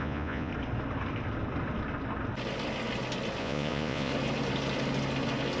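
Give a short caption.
Fishing boat's engine running steadily under water splashing and trickling as a wet, weedy net is drawn up over the net hauler, with scattered small knocks.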